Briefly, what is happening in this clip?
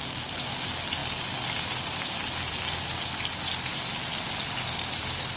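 Coated chicken mid-wings frying in shallow oil in a pan: a steady crackling sizzle that grows louder.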